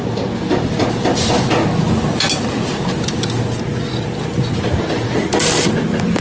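A few light knocks over a steady low hum, then an electric grinder run against a steel wheel rim in short bursts in the last couple of seconds.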